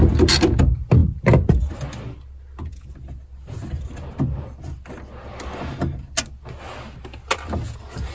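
Ratchet wrench clicking rapidly as it backs out a sliding-door latch bolt, stopping about half a second in after two sharper clicks. Then light handling of the loose bolt and latch parts, with a few small clicks.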